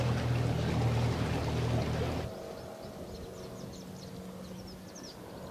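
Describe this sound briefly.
A boat's outboard motor running close up with water noise.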